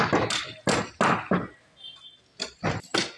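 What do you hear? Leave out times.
Shovels thunking and scraping in loose sand, with workers' voices talking over them.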